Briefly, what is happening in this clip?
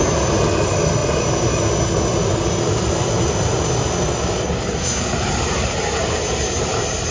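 Small turbine jet engine running with a high whine.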